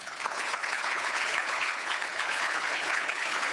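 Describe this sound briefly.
Audience applauding in an auditorium.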